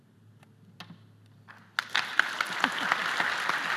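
Audience applause at the end of a conference talk: a few isolated claps, then the whole room starts clapping abruptly about halfway through and keeps going.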